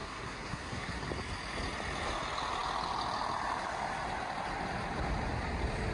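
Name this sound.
vehicle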